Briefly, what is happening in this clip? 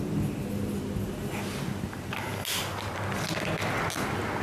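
Marker pen writing on a whiteboard: scratchy strokes.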